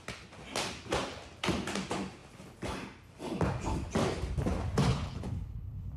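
Rapid slaps, claps and taps of hands and forearms meeting and blocking in a fast hubud stick-and-empty-hand partner drill, with steps on a training mat; about a dozen sharp impacts, the heaviest thud about five seconds in as the partner goes down onto the mat.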